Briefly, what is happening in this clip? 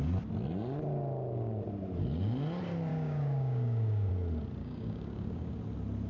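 A procession of Volvo cars driving slowly past, engines running at low revs. Short rev blips come now and then.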